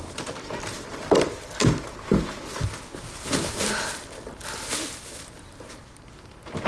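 Footsteps, four steps about half a second apart, followed by soft rustling and a single knock near the end.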